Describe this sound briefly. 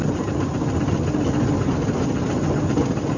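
Steam ploughing engine working its winding drum, hauling a balance plough across the field on a wire rope.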